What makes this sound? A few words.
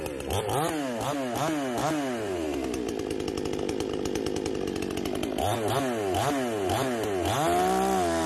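chainsaw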